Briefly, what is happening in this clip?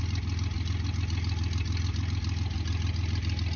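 Homemade trike's 2.8-litre V6 engine idling steadily, with an even low-pitched drone and no revving.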